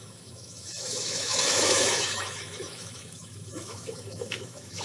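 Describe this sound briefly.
Ocean waves from a recording of the sea.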